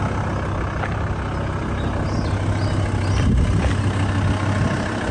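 VW T4 van's 2.5 TDI five-cylinder diesel idling steadily, heard from beside the van, with a couple of brief low thuds about three and a half seconds in.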